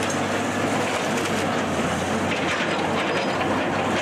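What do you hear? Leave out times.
Caterpillar tracked excavator's diesel engine running steadily while its bucket scoops and dumps demolition debris: splintered wood and rubble crunching, cracking and clattering, with a few sharp knocks.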